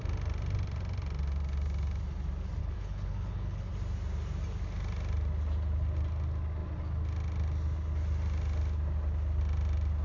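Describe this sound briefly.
Scania N94UD double-decker bus's rear-mounted engine running while the bus drives, heard from the back seats: a deep, steady drone.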